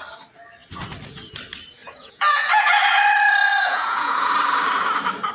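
A rooster crowing: one long, loud crow starts about halfway through and is held for about three seconds. It follows the fading end of an earlier crow and a few faint clicks.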